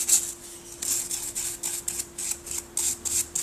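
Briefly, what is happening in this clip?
Small wooden-handled brush scrubbing caked grime from the edge of a Cat S60 rugged phone's housing.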